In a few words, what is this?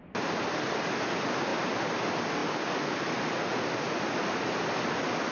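rapid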